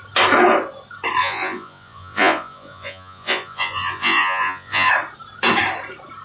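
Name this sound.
spoon and pan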